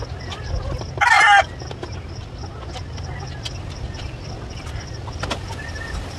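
A chicken gives one short, loud, harsh call about a second in, over a low background rumble and a few faint clicks.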